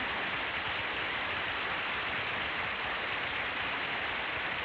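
Studio audience applauding steadily, welcoming the star as he is introduced.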